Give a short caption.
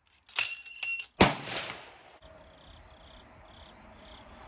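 A ramrod seating a Spitzkugel conical bullet down the muzzle of an M1849 Kammerbuchse muzzle-loading rifle, heard as several sharp knocks.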